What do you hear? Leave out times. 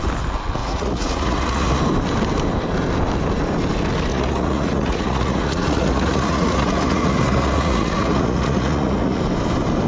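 Steady wind rush and tyre noise from a Talaria Sting electric dirt bike being ridden, with a faint steady motor whine.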